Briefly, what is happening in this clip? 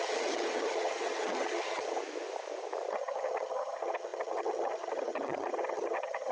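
Heavy shorebreak waves breaking and surf washing up the beach.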